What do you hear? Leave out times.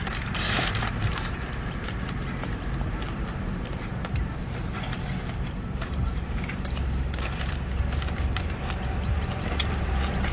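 Eating a crusty baguette banh mi: the crust crackles in short sharp crunches as it is bitten and chewed, over a steady low rumble.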